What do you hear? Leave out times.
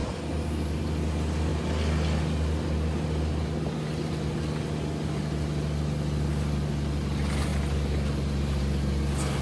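Shacman F3000 heavy truck's diesel engine, heard from inside the cab, pulling steadily under way.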